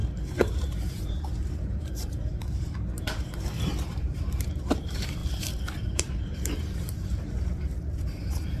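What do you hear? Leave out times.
Sticky homemade slime being stretched and kneaded by hand, giving scattered small clicks and crackles as it pulls apart. A steady low rumble runs underneath.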